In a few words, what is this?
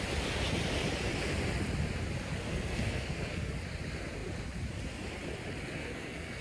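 wind and surf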